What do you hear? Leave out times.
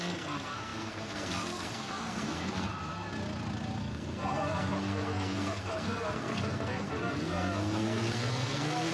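Several demolition-derby cars' engines revving over one another, their pitch rising and falling again and again.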